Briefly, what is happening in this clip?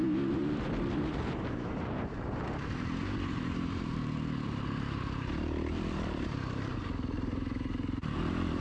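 A vehicle engine running steadily while driven over rough ground, with some clatter.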